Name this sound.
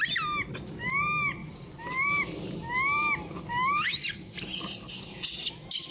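monkey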